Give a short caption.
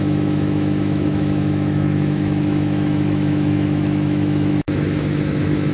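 Gasoline engine of a small motorboat running steadily at an unchanging pitch.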